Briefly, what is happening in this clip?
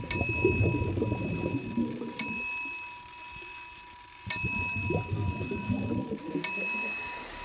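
Film soundtrack.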